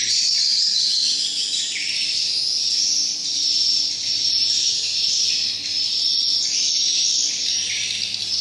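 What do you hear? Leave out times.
Edible-nest swiftlets chirping: a dense, continuous twittering of many high calls.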